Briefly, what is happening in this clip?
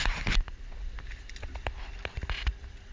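A hooked striped bass splashing at the surface beside an aluminum boat.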